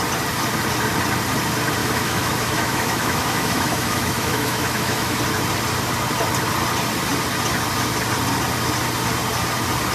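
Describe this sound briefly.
1966 Philco Flex-A-Wash top-loading washing machine in its wash agitation: a steady motor hum with the water and suds churning in the tub.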